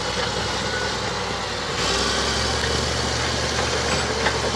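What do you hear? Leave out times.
Caterpillar D6H crawler dozer's diesel engine running.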